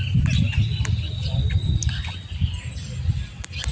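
Outdoor ambience: faint bird chirps and a thin, steady high insect-like tone for about a second and a half in the middle, over a low, uneven rumble on the microphone. A few sharp clicks come near the end.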